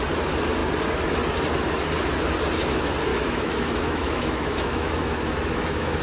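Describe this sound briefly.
Box fan running steadily at speed, with a low motor hum, blowing air into a large plastic-sheeting inflatable as it fills, the plastic rustling.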